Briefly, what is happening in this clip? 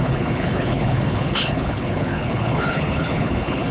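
Steady rumbling roar of a stove and a large aluminium pot of meat stock at the boil, as soaked rice is poured in from a metal bowl.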